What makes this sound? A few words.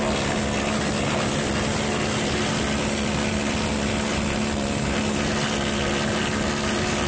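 needle scaler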